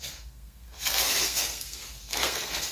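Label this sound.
plastic bag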